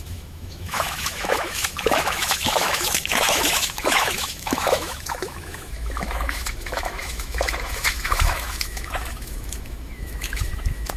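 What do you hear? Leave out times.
Bare feet wading and splashing through a shallow stream.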